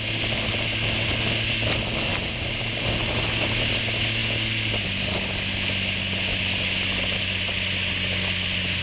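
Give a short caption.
Motorboat engine running steadily at speed over the hiss of the churning wake and spray.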